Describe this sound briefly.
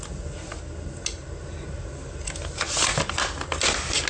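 Paper pages of a handmade notebook being turned by hand, rustling and crinkling in a few short bursts with quieter gaps between.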